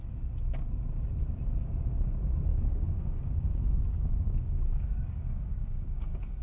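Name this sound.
car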